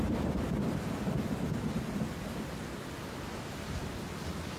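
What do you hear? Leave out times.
Steady heavy rain with rolling thunder rumbling low underneath.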